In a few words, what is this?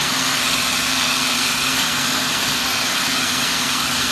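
disc sander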